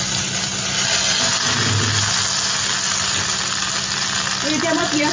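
Mustard seeds and curry leaves sizzling in hot oil in a wok, the sizzle growing louder about half a second in.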